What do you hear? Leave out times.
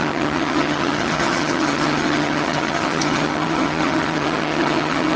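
BTA deep hole drilling machine running a cut into a steel bar: a steady machine hum with one constant tone, under an even rush of coolant oil and cutting noise.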